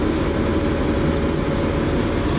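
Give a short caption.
John Deere self-propelled forage harvester chopping standing maize. The big diesel engine runs under load with a steady whine from the chopping drum over the rush of the crop going through.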